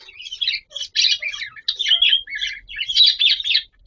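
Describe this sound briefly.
Budgerigars singing: a rapid, continuous chatter of chirps and warbles with only brief pauses.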